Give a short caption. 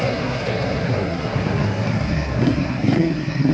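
Busy city road traffic.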